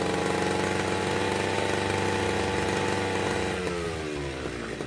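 Stihl backpack brush cutter's two-stroke engine running at high revs; about three and a half seconds in, the revs drop away and the pitch falls toward idle.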